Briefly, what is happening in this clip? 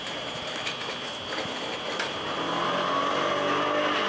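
A vehicle passing by out of sight.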